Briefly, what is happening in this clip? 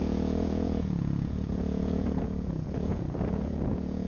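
Engine of an off-road vehicle running under way on a dirt trail, its pitch rising and falling with the throttle, with occasional knocks and rattles over bumps.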